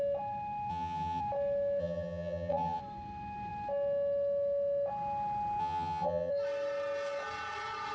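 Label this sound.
crossing siren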